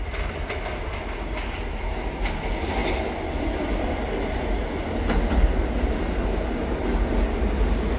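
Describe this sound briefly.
New York City subway train approaching along the tunnel and pulling into the station, its rumble and the clatter of wheels over rail joints growing steadily louder as it arrives.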